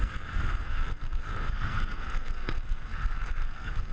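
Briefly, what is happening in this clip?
Wind buffeting the microphone with mountain bike tyres rumbling over a dirt trail on a fast downhill run, with a steady hiss and a few sharp knocks from the bike over bumps.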